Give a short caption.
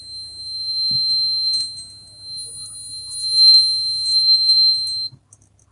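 Piezo buzzer of an Arduino fire alarm sounding one steady high-pitched tone, set off by a candle flame heating its 10K NTC thermistor.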